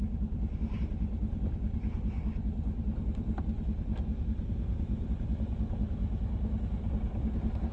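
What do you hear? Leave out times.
ATV (quad) engine running steadily and low.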